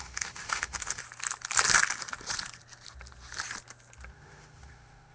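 Trading card pack wrapper being torn open and crinkled by hand, loudest about one and a half seconds in, stopping a little past halfway.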